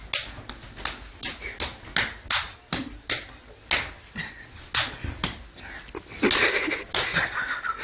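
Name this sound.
slap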